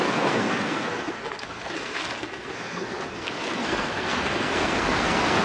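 Water rushing and splashing against a yacht's bow as it moves through the sea: a steady wash that eases slightly in the middle and builds again toward the end.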